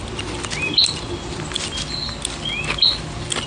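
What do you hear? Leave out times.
Hand pruning shears snipping small side branches and twigs off anting putri (Wrightia religiosa) saplings, with leaves rustling.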